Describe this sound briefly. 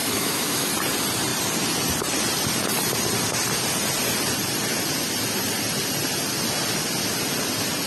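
Steady rush of a waterfall.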